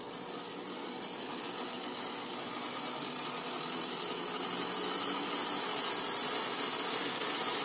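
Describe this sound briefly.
Homemade electric model turbofan spooling up like a jet engine starting: its electric motor drives the fan and a 16:1 gear train and flywheel, and the whine rises steadily in pitch and loudness before levelling off.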